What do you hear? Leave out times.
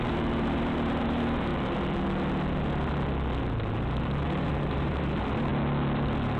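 Alfa Romeo Arna's flat-four boxer engine heard from inside the cabin while lapping a race track, loud throughout, its pitch climbing and falling with the revs through gear changes and braking.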